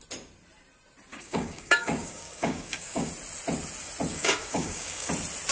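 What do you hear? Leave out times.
A metal spatula stirring and scraping food in a wok over a fire, in quick regular strokes, while the food sizzles in hot oil.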